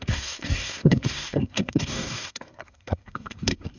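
Ratchet undoing the bolts on a steering rack housing, about two seconds of continuous ratcheting, followed by a few separate metallic clicks and knocks as the parts are handled.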